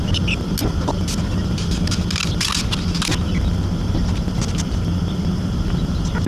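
Scattered light clicks and taps from a soldering iron being handled against the plastic housing and circuit board of a rearview-mirror DVR, with a few brief hissing scrapes and one sharper click near the end, over a steady low hum.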